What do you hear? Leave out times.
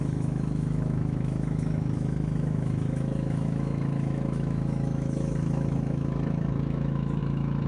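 Motorized outrigger boat (bangka) engine running steadily under way, a loud low drone.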